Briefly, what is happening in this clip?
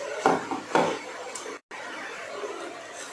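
A hand mixing and kneading wet flour dough in a stainless steel bowl.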